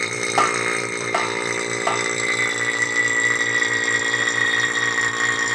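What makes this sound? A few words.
vacuum pump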